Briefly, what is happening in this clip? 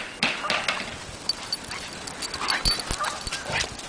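Geese honking now and then.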